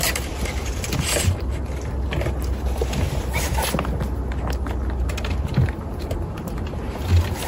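Domestic rabbits hopping and shuffling on the wire-mesh floor of a hutch: faint scattered taps and scuffs from their feet, with a louder thump near the end. A low steady hum runs under the first half.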